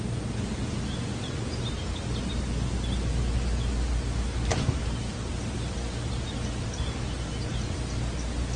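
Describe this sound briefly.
Forest ambience playing from a laptop's speakers.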